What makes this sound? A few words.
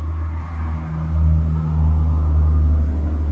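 rumble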